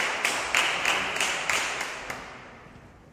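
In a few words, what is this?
table tennis ball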